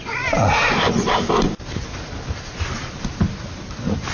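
A domestic cat meowing, one drawn-out wavering call from about half a second in to nearly two seconds in, followed by faint handling clicks.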